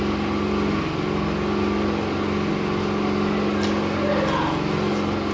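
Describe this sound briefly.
A steady machine hum with scattered light clicks and taps of eating: a spoon against a glass bowl of soaked gari, and fingers picking apart smoked fish.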